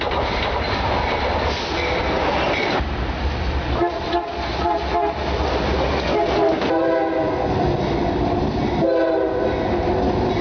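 Diesel locomotive passing close by with a heavy rumble and clatter of wheels on rail. Its air horn sounds a chord in several blasts from about three and a half seconds in, the last two long.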